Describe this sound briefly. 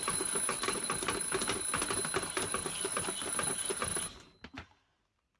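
Twin-bell mechanical alarm clock ringing with a fast, loud clatter, together with a motorised wake-up contraption whirling an arm.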